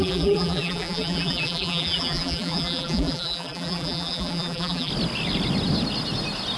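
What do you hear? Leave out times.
Outdoor meadow ambience.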